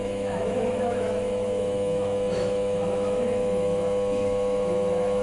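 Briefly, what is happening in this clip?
Small battery-powered electric motor and fan of a homemade plastic-bottle vacuum cleaner running with a steady hum while it sucks up sawdust through its tube.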